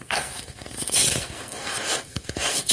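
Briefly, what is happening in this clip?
Kitchen knife cutting small onions on a plastic cutting board: several uneven slicing strokes, each a short crunch with a tap of the blade on the board.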